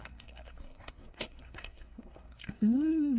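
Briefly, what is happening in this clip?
Close-miked chewing of a mouthful of soft, boneless spicy braised monkfish: wet squishy mouth sounds and many small clicks.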